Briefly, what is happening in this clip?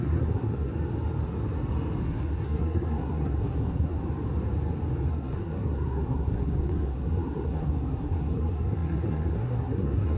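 Jet engines of a Batik Air airliner running at taxi power, a steady rumble with no change in level.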